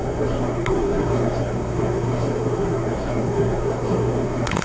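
Steady outdoor background hum and rumble with one sharp click about a second in, then a quick cluster of clicks just before the sound cuts off abruptly near the end.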